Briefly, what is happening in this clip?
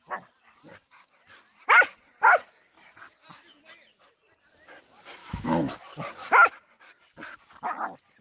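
Dogs play-fighting and barking.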